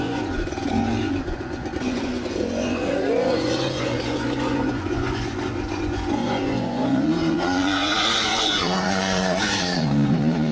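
Kamax 250 single-cylinder two-stroke dirt bike engine being ridden over a trail, revving up and down with the throttle. It settles to a steadier, lower note near the end.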